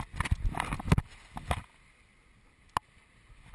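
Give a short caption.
Sea water splashing and sloshing around a chest-mounted GoPro on a golden retriever moving through shallow water.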